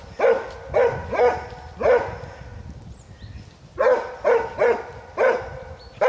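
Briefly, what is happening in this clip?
Plott hound bay barking at a wild boar, holding it at bay.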